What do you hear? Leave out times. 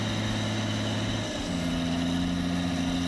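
John Deere 4455 tractor's six-cylinder diesel engine running steadily under load while the tractor is stuck in mud.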